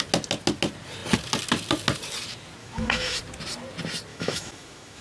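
Flour sieve being knocked against the rim of a metal basin to shake the flour through: two quick runs of sharp taps, a duller thump about three seconds in, then a few lighter taps.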